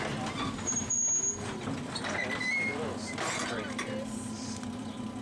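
Ride noise of a 1911 Huntington Standard streetcar rolling slowly: a steady hum and rumble, with two sharp clacks from the wheels and brief high squeaks.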